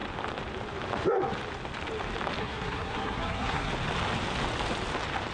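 Toyota Tacoma pickup rolling up a gravel driveway, its tyres crunching on the gravel over the engine, growing louder as it nears. A brief pitched sound cuts in about a second in.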